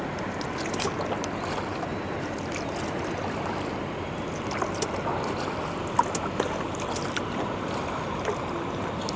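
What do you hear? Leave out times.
Kayak paddling on calm water: a steady wash of water with drips and small splashes from the paddle blades.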